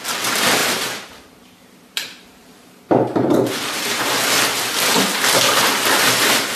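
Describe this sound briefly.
Large clear plastic bag crinkling and rustling in irregular bursts as it is pulled off and bunched up, with cardboard and foam packing pieces handled and lifted out later on.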